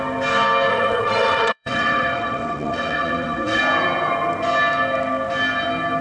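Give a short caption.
Church bells ringing.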